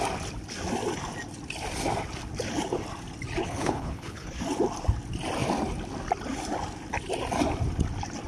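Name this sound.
kayak paddle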